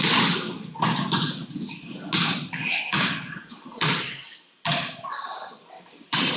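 Basketball bouncing on a hardwood gym floor, a string of sharp echoing bounces, about two a second at first and then more spread out, with a couple of short high sneaker squeaks in the second half.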